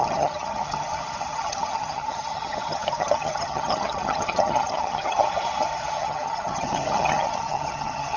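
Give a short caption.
Underwater ambience heard through an action camera's waterproof housing: a steady muffled hiss.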